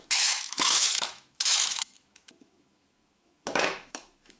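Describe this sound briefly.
Small metal M4 nuts and hardware being handled, rattling and clinking in short bursts.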